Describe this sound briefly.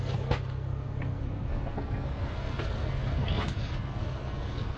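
An off-road 4x4 engine running at low speed while crawling a rocky trail, with scattered clicks and crunches of tyres on rock and gravel.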